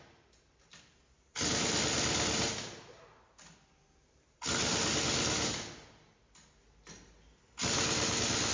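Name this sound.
impact wrench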